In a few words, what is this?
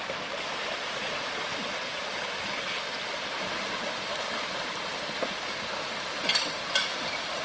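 stream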